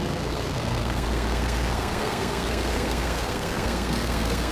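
Starship prototype's rocket engines firing: a loud, steady rushing noise with a heavy deep rumble underneath.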